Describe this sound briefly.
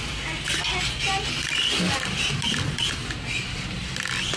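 Kyosho Mini-Z Buggy with its stock brushless electric motor driving in a string of short bursts, the motor and gears whining each time it accelerates.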